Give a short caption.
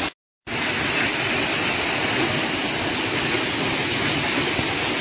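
Waterfall rushing: steady falling water.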